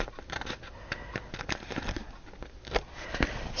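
Paper handling: the pages of a small spiral-bound pad of printed word strips being flipped and handled, a run of small crisp clicks and rustles.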